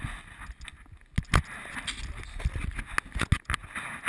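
Kick scooter rolling fast over wet asphalt: a steady rumble of wheels and road noise, broken by irregular sharp knocks and rattles.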